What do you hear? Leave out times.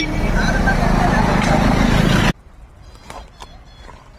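A motor vehicle running close by.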